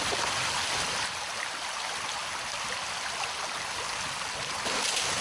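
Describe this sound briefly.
Crocodile crushing a tortoise's shell in its jaws: about a dozen sharp cracks, irregularly spaced and often in pairs, over a steady rush of water.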